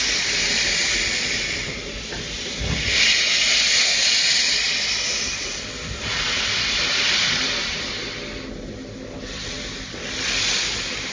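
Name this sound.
steam locomotive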